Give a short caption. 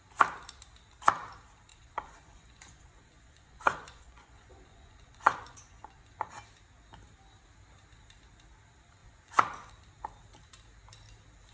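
Steel cleaver chopping through raw carrot and potato onto a wooden cutting board.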